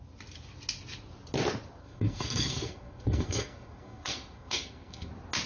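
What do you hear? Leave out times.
A hammer and a rubber mallet knocking on the red motor housing of a Keyang ACT-100SN angle grinder to drive out its motor parts during disassembly. The knocks are sharp and come irregularly, some in quick pairs, with brief rustling of parts being handled in between.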